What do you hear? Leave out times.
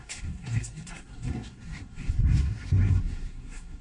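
Footsteps and handling knocks from walking through a narrow cave passage, with many short clicks and several heavy low thumps, and indistinct voices of other people in the background.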